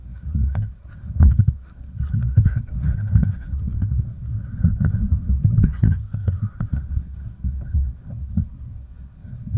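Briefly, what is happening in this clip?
Water slapping and knocking against a plastic kayak hull, with irregular thumps and low wind rumble on the camera microphone. A fainter, steadier whir comes from a conventional reel being cranked against a hooked blackfin tuna.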